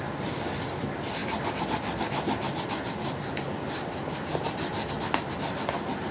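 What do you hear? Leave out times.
Crayon rubbed back and forth on sketchbook paper while colouring in.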